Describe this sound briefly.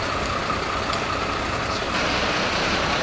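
Steady rumble of a fire engine running at idle.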